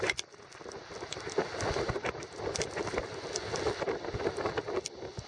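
Storm wind buffeting the microphone over the hiss and wash of breaking waves and foaming seawater surging across a concrete harbour jetty, with a short lull about half a second in.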